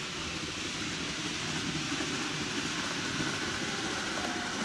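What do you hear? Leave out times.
TOMIX N-gauge model train, an Odakyu 50000-series VSE Romancecar, running on canted track: a steady rattling hiss of wheels on the rails.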